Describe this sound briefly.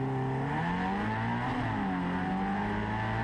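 Folk-race car's engine, heard from inside the car.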